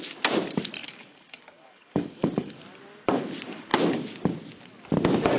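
Rifle shots from F-Class target rifles on a long-range firing line: about nine sharp reports at irregular spacing, each with an echoing tail, several of them close together near the end.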